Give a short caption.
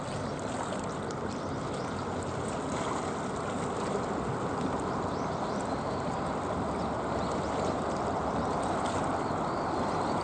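Seawater washing and swirling over shallow shoreline rocks, a steady rushing sound.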